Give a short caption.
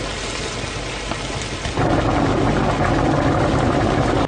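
Sliced button mushrooms and red onion sizzling in butter in a frying pan while being stirred.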